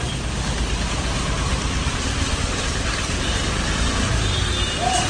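Slow street traffic: auto-rickshaw and car engines running close by, over a steady hiss of rain and tyres on the wet road.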